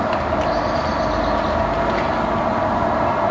lüftungsresonanten zwischen zwei gebäuden, morgens im frühjahr 07
soundmap nrw:
social ambiences, topographic fieldrecordings, listen to the people
von eigen strasse